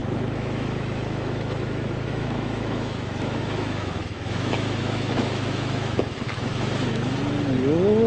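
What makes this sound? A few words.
motorcycle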